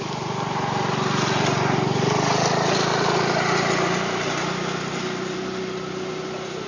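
A motor vehicle's engine passing by: a low, steady hum that grows louder to its peak about two seconds in, then slowly fades away.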